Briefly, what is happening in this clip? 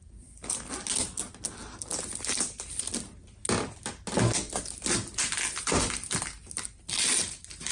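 Crinkling of the plastic protective wrap on a new headlight assembly, with scattered clicks and knocks as the housing is handled and pushed into place on its guide pins.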